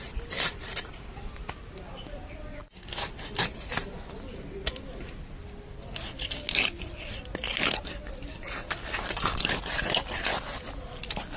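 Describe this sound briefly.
Fish scales being scraped off a whole fish against the edge of an upright boti blade.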